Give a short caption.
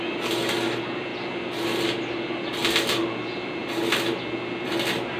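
Stick (arc) welding a barrel bolt onto a metal gate.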